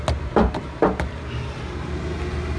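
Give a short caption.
A vehicle engine idling, a steady low rumble.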